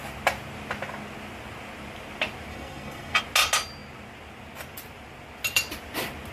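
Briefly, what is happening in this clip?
Scattered light metallic clinks as a blacksmith's hammer and a small steel piece are picked up and set down on the anvil, with no rhythm of forging blows.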